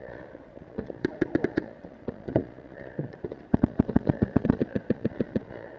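Paintball markers firing in rapid strings: a short burst about a second in, then a longer, louder burst of about fifteen shots, roughly ten a second, from about three seconds in, and a couple of shots near the end.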